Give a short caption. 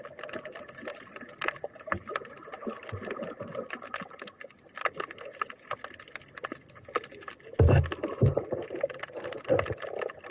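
Muffled underwater sound picked up by a submerged camera: a steady hum, such as a boat engine carried through the water.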